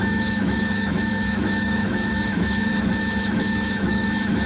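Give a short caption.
K40 CO2 laser engraver raster-engraving.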